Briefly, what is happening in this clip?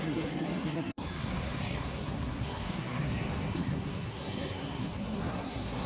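Steady roadside traffic noise, with vehicles passing, and faint voices at the stall.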